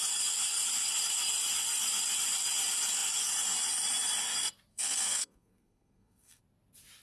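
Metal lathe boring out a bronze bushing: a steady high cutting hiss with faint ringing tones. It breaks off briefly just before five seconds in, returns for half a second, then stops suddenly, leaving near silence with a few faint clicks.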